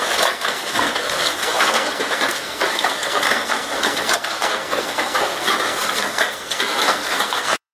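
Hail and heavy rain pounding on a corrugated metal roof overhead, a dense, loud clatter of countless small impacts that cuts off suddenly near the end.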